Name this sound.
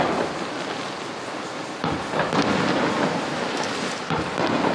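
fireworks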